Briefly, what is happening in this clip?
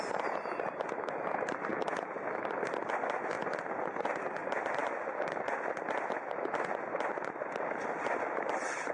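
Dense, unbroken crackle of city-wide fireworks: countless firecrackers and rocket bangs going off without pause.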